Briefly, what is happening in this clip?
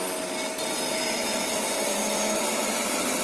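DW75CNC2A1S CNC tube bending machine working through a bending cycle: a steady mechanical whine with several held tones that shift in pitch as the machine moves from one step to the next.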